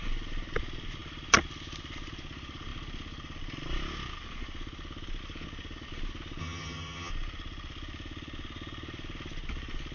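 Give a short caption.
Dirt bike engine running while riding off-road, the throttle rising and falling through the ride.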